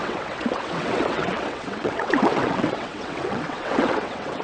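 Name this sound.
lake waves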